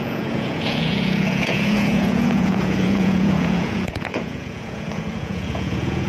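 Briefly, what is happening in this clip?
Steady low hum of a vehicle engine running.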